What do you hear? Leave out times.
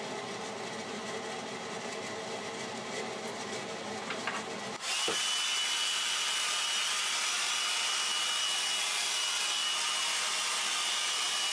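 Handheld hair dryer blowing: a steady rushing hiss with a thin high whine.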